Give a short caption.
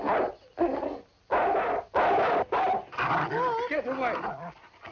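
A German shepherd dog barking and whining in repeated bursts, its cries rising and falling in pitch. The dog is distressed.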